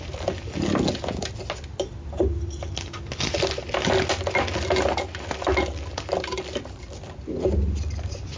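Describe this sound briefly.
Hands squeezing and crushing chunks of a dried, reformed gym chalk slab: a continuous run of crunchy crackling and crumbling grit, with a few short pauses between handfuls.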